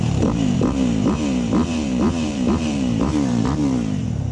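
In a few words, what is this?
motorcycle engine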